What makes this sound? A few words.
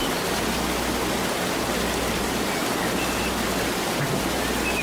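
background noise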